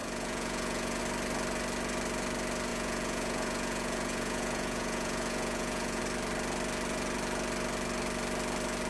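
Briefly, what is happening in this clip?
A steady mechanical whirr with a constant hum beneath it, unchanging throughout.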